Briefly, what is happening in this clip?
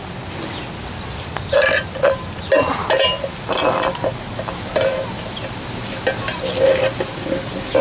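Empty tin can being knocked, pushed and gripped on concrete by a sulphur-crested cockatoo's beak.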